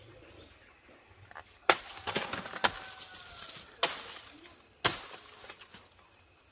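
Machete chopping into a banana plant's fibrous stalk: four sharp chops about a second apart, starting about one and a half seconds in, with smaller knocks between the first two.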